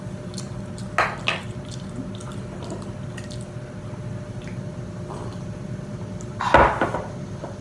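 Tableware handling: a metal spoon set down on a plate with two light clicks about half a second in, then a louder knock near the end as a ceramic mug is set down on the table after a drink.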